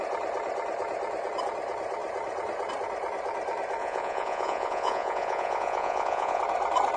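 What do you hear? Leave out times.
Steady engine sound from a radio-controlled Hino dump truck model.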